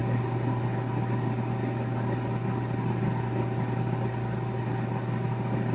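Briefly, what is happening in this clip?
Steady low machine hum with a fainter higher tone above it, unchanging, with no other events.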